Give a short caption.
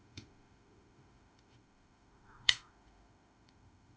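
Sharp plastic clicks and taps from handling a Samsung Galaxy J5 with its back cover off while its battery is taken out.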